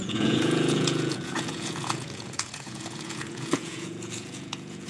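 Black plastic mailer bag crinkling and crackling, with tape being pulled, as a parcel is opened by hand. Under it a steady low drone, loudest in the first two seconds and fainter after.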